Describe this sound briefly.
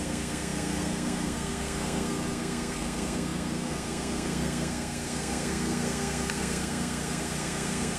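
Van Norman #555 grinder running with a steady, even hum.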